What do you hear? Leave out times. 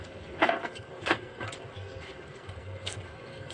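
Steady machine hum from work on a steel tube-and-angle-bar frame.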